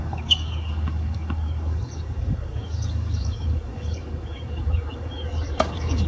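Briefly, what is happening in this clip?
Small birds chirping on and off over a low steady rumble, with a few sharp knocks of a tennis ball.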